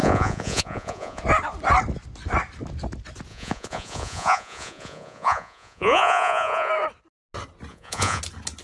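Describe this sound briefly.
Dogs barking.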